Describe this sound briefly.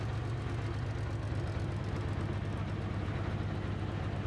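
A BVP-1 infantry fighting vehicle's UTD-20 V6 diesel engine running steadily, heard from inside the hull's troop compartment as a low, even engine note.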